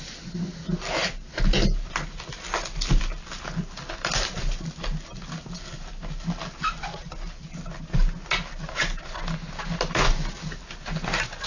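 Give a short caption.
Plastic wrap and tape on a sealed cardboard hobby box of trading cards crinkling and tearing as it is opened by hand, with foil card packs rustling as they are handled. The sound is a faint, irregular string of crackles and small taps.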